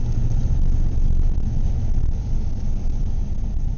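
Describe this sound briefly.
Car driving through deep snow, heard from inside the cabin: a loud, steady low rumble of engine and tyres, with a few sharp clicks.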